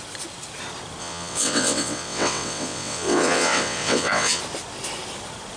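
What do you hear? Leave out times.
Short metallic clinks and knocks from hand tools and loose bolts as the bolts come out of an ATV transmission cover and the cover is worked loose.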